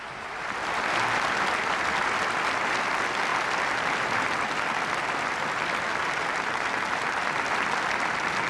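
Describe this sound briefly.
Audience applauding.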